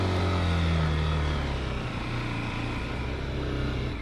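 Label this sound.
motorcycle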